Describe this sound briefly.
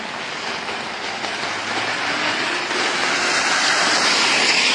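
Heavy rain pouring down in gusty wind, a dense steady hiss, with cars swishing past on the wet road.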